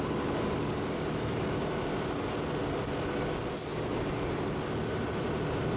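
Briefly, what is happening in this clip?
Heavy diesel engines of parked fire apparatus running steadily at idle, a constant low hum with no pauses.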